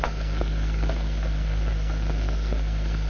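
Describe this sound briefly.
Steady low hum and hiss of an old film soundtrack.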